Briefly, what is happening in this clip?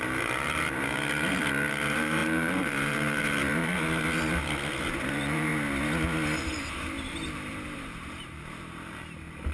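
Dirt bike engine heard from the rider's helmet, revving up and shifting through the gears, its pitch climbing and dropping again and again.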